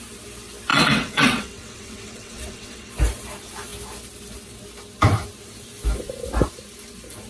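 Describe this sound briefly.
A plastic slotted spatula scraping and knocking against a skillet as tomato sauce is stirred into ground turkey. The knocks come irregularly.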